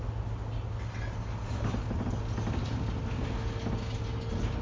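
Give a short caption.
Cabin noise inside a moving MAN Lion's City bus.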